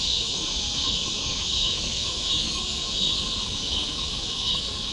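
Insects droning steadily in the bayou, with a high chirp repeating about every half second, over a low rumble.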